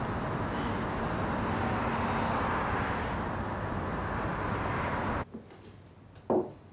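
Steady road traffic and car noise, cut off abruptly about five seconds in to a quiet room tone. About a second later comes a single short thump.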